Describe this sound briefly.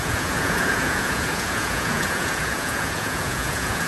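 Steady rain falling.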